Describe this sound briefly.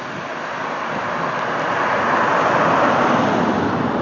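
A car driving past on the street.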